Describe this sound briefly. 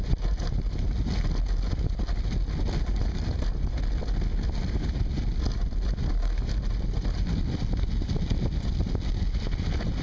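Off-road handbike's tyres rolling and crunching over a gravel track, mixed with heavy wind rumble on the handlebar-mounted camera's microphone and constant small rattles and knocks.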